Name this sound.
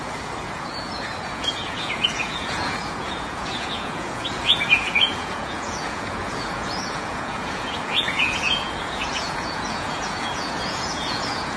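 bird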